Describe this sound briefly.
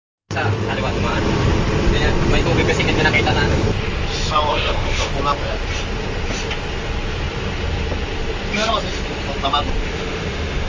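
Inside a bus on the road: the steady low rumble of the engine and road noise, with faint rattles and snatches of voices now and then.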